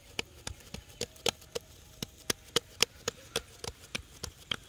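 Fingertips patting a sheet of minced chicken mixture flat against a wooden cutting board: a quick run of soft taps, about four a second.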